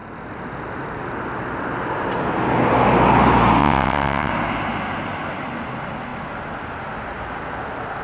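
A car passing by on an asphalt road: its tyre and engine noise swells to a peak about three seconds in, then fades as it drives away.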